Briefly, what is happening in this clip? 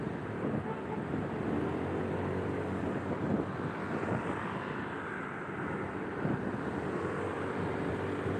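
Motorcycle engine running while riding in traffic, its pitch rising and falling several times with the throttle, over a steady rush of road noise.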